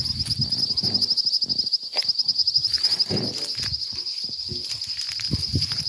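A steady high-pitched insect trill with a fast, even pulse, over irregular low thumps and rustling close by.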